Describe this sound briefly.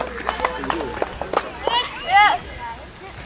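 Children running on a grass rugby field.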